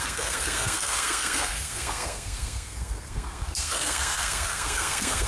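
Small waves lapping and splashing, swelling twice, over a low rumble of wind on the microphone, with one sharp click about three and a half seconds in.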